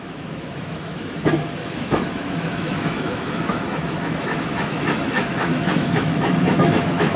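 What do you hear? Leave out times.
Hunslet 0-6-0 saddle-tank steam locomotive working hard up a bank, its rapid exhaust beats and hiss heard from a carriage window together with the clatter of the coaches' wheels on the rails.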